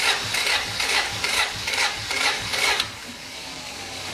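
Honda B-series four-cylinder engine cranking on the starter during a compression test, pulsing with each compression stroke at about two beats a second. The cranking stops about three seconds in, leaving a faint hiss.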